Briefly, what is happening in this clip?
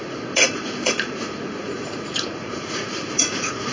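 A fork clinking and scraping against a dinner plate while someone eats.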